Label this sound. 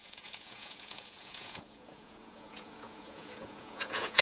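arc welder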